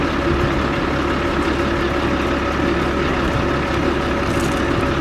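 Diesel engine of a military wrecker truck running steadily at idle while its crane holds a load, a steady hum with a faint whine.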